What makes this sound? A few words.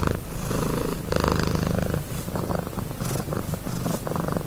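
cat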